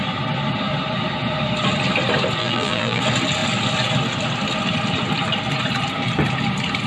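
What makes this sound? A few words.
pouring liquid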